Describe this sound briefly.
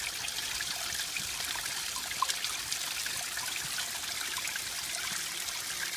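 Water trickling in thin streams down a moss-covered rock face and splashing onto the rocks below: a steady, even rushing with a few faint single drips.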